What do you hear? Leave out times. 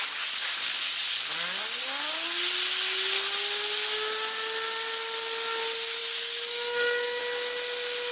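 Compressed air from an air compressor blow gun hissing hard at a silver three-sided fidget spinner, which spins up with a rising hum that settles into a steady high whine.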